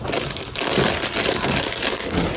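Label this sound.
plastic bag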